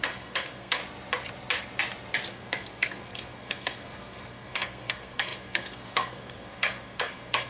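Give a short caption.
A hand tossing sliced cucumbers and onions coated in dressing in a bowl.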